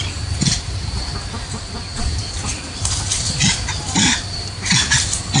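Steady faint insect buzz, with several short scuffing or rustling sounds: one about half a second in and a cluster in the second half.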